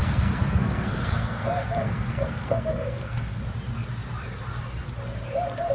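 A dove cooing: a short phrase of three low coos, heard twice about four seconds apart, the second near the end. Under it runs a steady low rumble.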